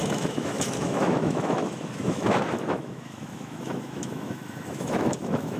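Cub Cadet garden tractor engine running as the tractor drives off through deep snow, loudest at first and dropping after about three seconds as it moves away, with a few sharp knocks mixed in.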